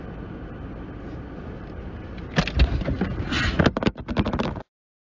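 Low, steady car-cabin rumble. About two and a half seconds in comes a burst of loud thumps and rustling as a handbag is swung into the passenger and the phone filming is knocked about. The sound then cuts off suddenly.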